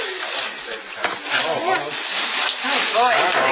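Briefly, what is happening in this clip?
Indistinct chatter of several adults and children in a room, with a few sharp clicks and knocks as a cardboard toy box is handled.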